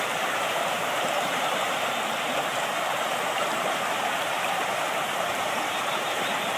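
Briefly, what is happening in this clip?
Shallow creek running over a riffle.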